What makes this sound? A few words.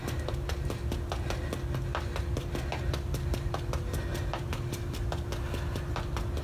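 footsteps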